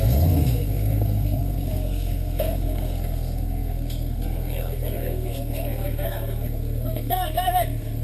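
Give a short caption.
Off-road Jeep's engine running at a low, steady pitch.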